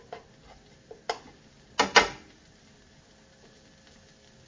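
Black slotted spatula stirring in a nonstick frying pan: a few light clicks, then two louder knocks against the pan about two seconds in.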